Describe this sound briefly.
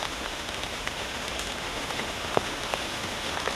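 Dry leaf litter crackling and rustling.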